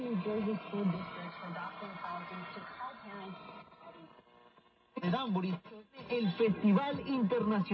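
A vintage vacuum-tube radio plays an AM broadcast: an announcer talks through the set's speaker, and the sound is thin, with no treble. The voice breaks off briefly a little past the middle, then carries on.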